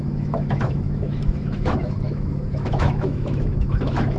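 Water lapping against a small boat's hull in irregular short splashes, over a steady low hum.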